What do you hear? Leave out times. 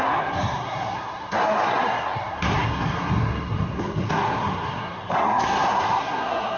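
Racquetball rallies: sharp smacks of the rubber ball off racquets and the court walls, each one echoing in the enclosed court. The hits come in two bunches.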